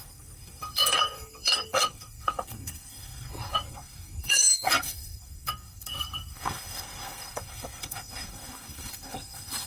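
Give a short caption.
Metal tools and parts clinking and tapping against each other while a truck's clutch is being worked on. The clinks come in scattered groups.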